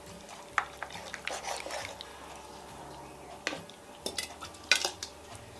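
Metal ladle scooping pulled pork mixture from a pan and tipping it through a canning funnel into a glass mason jar: scraping and irregular clinks of the ladle against pan, funnel and jar, with two sharp clinks near the end.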